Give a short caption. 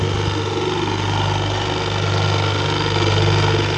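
Bare washing machine wash motor running steadily on the bench under the timer, giving a low, even electrical hum.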